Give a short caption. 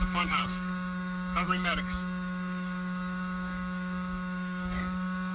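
Steady electrical hum made of several fixed tones, the strongest one low.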